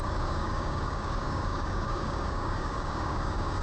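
Single-engine light aircraft's piston engine and propeller running at a steady cruise power, heard inside the cockpit as an even low drone with air rushing over the cabin.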